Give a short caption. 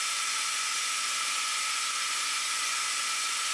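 Milling machine running steadily with a high whine while its cutter cuts the teeth of a small 20-tooth gear pinion.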